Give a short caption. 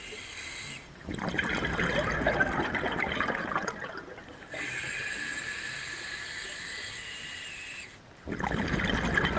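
Scuba diver breathing through a regulator in a steady rhythm.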